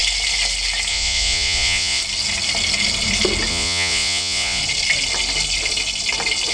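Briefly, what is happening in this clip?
Steady hiss of cooking on a gas stove, with a wok of oil heating over the flame for frying tempeh.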